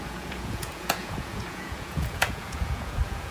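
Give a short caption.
Kitchen knife chopping chili peppers on a plastic lid, the blade giving a handful of sharp, irregular clicks against the plastic.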